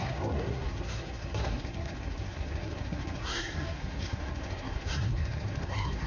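Heavy truck's diesel engine running with a steady low rumble while hauling a train car on a low-loader trailer. Several short, sharp metallic squeals and clanks cut through it, at about a half, one, three, and four and a half seconds in.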